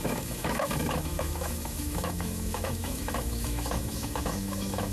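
Wooden spatula scraping and stirring chopped ham, carrot and greens in a frying pan, with a light sizzle. It is a run of irregular scrapes and taps, the sharpest about a second in.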